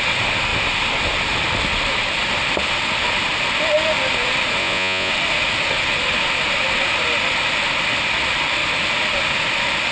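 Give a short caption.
Steady rush of river water cascading over the rocks.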